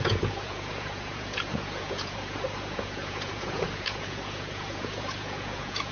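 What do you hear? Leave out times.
Sparse light clicks and taps of bamboo being handled: chopsticks and a split-bamboo grilling clamp.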